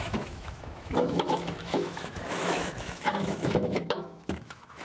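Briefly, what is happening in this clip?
Irregular clunks, knocks and scraping from handling heavy batteries and tools while the batteries are set back into an old bulldozer's battery box.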